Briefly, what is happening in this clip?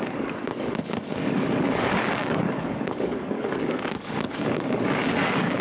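Aerial fireworks shells bursting in a continuous display.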